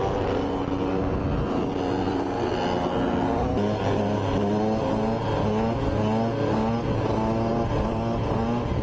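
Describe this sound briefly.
KTM 125 supermoto engine revving hard as it rides, its pitch climbing and dropping again and again as it runs up through the gears.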